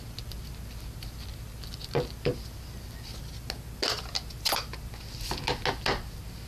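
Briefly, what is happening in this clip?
Light knocks and clicks of craft supplies being handled on a work mat: a clear acrylic stamp block and an ink pad case are picked up and set down.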